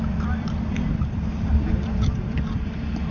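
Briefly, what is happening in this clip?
Wind buffeting the microphone with a steady low rumble, under faint distant voices of players talking on the field.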